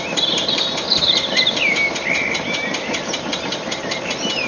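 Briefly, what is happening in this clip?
Small wig-wag oscillating engine running at a steady speed, giving a rapid, even train of exhaust puffs and ticks, with high chirping squeaks over it.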